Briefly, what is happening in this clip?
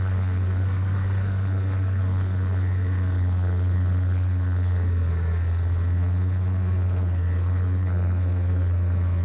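Case IH CVX 1170 tractor's engine running steadily under load, heard from inside the cab, while pulling a reversible plow through hard ground.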